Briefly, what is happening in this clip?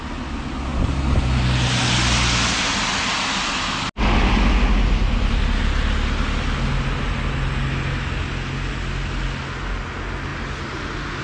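Street traffic: cars passing one after another, each swelling and fading, over a steady low rumble.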